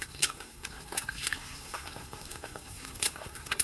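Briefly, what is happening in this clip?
Eggs sizzling and crackling in hot oil in a multi-hole egg frying pan.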